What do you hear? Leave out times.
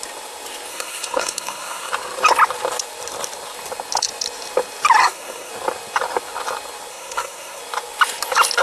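Scattered short scratches, clicks and small squeaks of a screwdriver and fingers working the calibration adjustments on the circuit board of a Conar 281/282 RF signal generator. A faint steady hum runs underneath.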